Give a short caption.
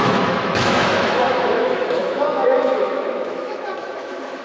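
Voices chattering in a large echoing hall, cut through by loud hard thumps that ring on in the room.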